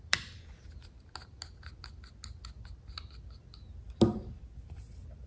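Small T8 Torx screwdriver backing 2-56 screws out of a folding knife's handle: a faint run of rapid ticks and scraping as the driver turns, with a sharper click about a third of a second in and another just after four seconds.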